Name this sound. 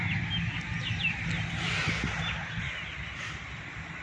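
rooster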